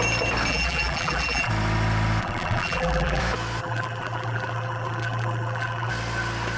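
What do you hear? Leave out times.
Drilling rig (Lutzkurt KB-20) running with a rapid metallic clinking and rattling over the steady hum of its engine.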